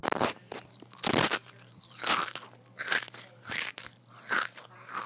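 Crunchy potato chips being bitten and chewed close to the microphone: a run of about eight loud crunches, one every second or less.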